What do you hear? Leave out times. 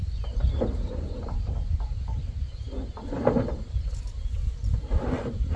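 A farm animal giving several short calls.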